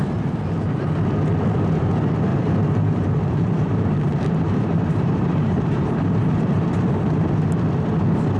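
Steady, even roar inside the cabin of an Airbus A350-900 airliner: engine and airflow noise, deep and unchanging.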